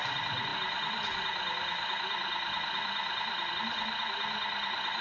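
Radio-controlled model construction machines running: a steady, many-toned mechanical whine as the model Zettelmeyer ZL 4001 wheel loader raises its loaded bucket, with indistinct voices in the background.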